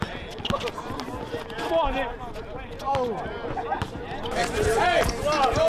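A basketball bouncing on a court, a few short thuds amid the voices and shouts of players and onlookers.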